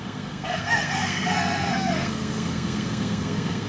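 A rooster crowing once, a single call of about a second and a half, over a steady low hum.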